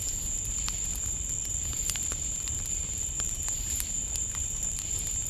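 Night insects calling in a chorus that blends into one steady, high-pitched drone, over a low rumble, with scattered short ticks.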